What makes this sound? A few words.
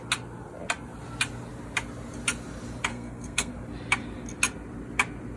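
cuckoo clock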